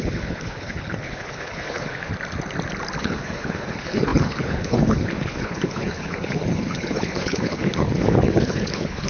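Fast-flowing river water rushing over rocks, with wind buffeting the microphone in uneven gusts that grow louder in the second half.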